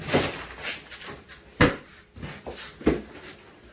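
Several short knocks and thumps with rustling in between as training pads are picked up, handled and put down on a foam floor mat; the loudest knock comes a little under two seconds in.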